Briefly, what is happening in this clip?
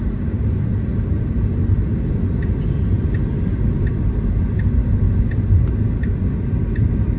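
Steady low tyre and road rumble inside a moving Tesla electric car's cabin.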